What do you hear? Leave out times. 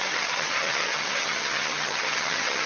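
A small spring-fed mountain stream running steadily, a constant rush of water.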